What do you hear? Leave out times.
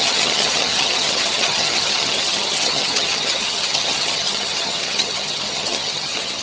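Steady rain falling, an even hiss with scattered sharp ticks of single drops landing.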